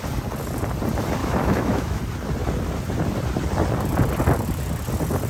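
Wind buffeting the microphone over the rushing, churning water of a moving boat's wake, with a steady low rumble underneath.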